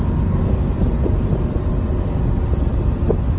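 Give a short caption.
1975 Porsche 914's air-cooled flat-four engine heard from inside the cabin while driving.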